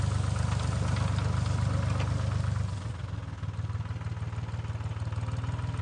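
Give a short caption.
Massey Ferguson 3060 tractor's diesel engine running steadily while driving a rotovator, with a hiss from the tines churning soil over the engine drone.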